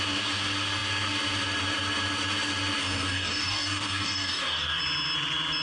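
Quadcopter's electric motors and propellers whining steadily at high throttle as it climbs. About three and a half seconds in, a short high beep starts repeating about one and a half times a second, a low-battery warning, and about a second later the motor pitch drops.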